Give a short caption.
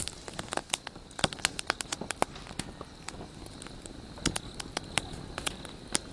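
Wood campfire crackling, with sharp pops scattered all through.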